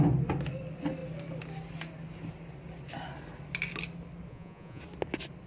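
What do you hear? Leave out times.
Clinks and clicks of a screwdriver working at the screws of a washing machine's cabinet panel.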